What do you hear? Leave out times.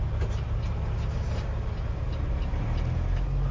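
Cat C15 diesel engine of a Peterbilt 389 semi truck running while driving, a deep steady rumble whose pitch and strength change in steps several times.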